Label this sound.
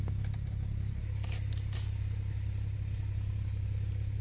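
fish cutting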